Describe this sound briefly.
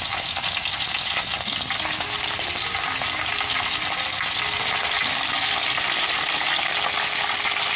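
Pieces of marinated snake frying in hot oil in a pan: a steady, dense sizzling crackle.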